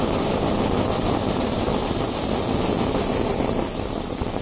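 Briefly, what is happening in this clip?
Marshmallows on a skewer burning in a flame.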